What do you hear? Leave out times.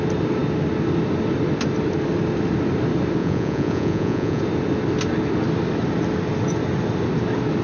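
Steady cabin noise of a jet airliner in flight heard at a window seat.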